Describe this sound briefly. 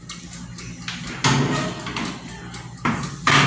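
Metal baking pan sliding into a small countertop electric oven, scraping and knocking against the wire rack in a few irregular clatters as it is pushed in.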